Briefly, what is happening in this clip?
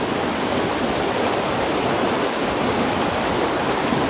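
Steady, even rushing of flowing water from a waterfall stream, with no distinct events.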